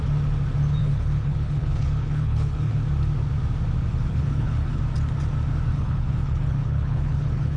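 Jeep Cherokee engine running at a steady speed, a deep, even drone with no revving.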